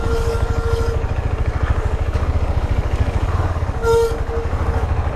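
KTM 390 Adventure's single-cylinder engine running at low road speed with its steady exhaust pulse. A steady buzzing tone sounds over it twice, for about a second at the start and again briefly about four seconds in.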